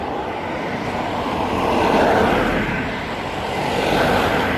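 Road traffic passing close by: a steady rush of engine and tyre noise that swells as vehicles go past, about two seconds in and again just after four seconds.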